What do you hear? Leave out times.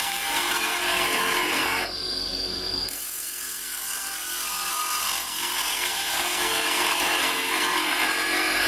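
Carbide-tipped turning tool, held flat, cutting a spinning tanalised softwood blank on a wood lathe: a continuous rough scraping hiss of shavings being peeled off, swelling and fading as the tool traverses the piece, with a few brief breaks where the cut lifts off.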